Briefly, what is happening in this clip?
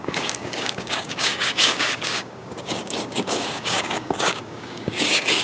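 A plastic-bristled dish brush scrubbing a soft beeswax and petroleum jelly mixture into a leather boot, in quick repeated rubbing strokes with a couple of brief pauses.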